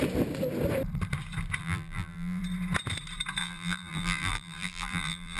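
A car blown apart in a fireball: a dense crackling blast with flying debris, cut off abruptly about a second in. Then a low vehicle rumble with scattered sharp clattering knocks.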